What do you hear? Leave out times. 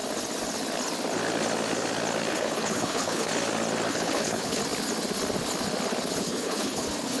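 Mi-17 helicopter running.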